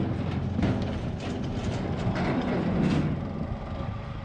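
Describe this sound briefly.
Small engine running steadily.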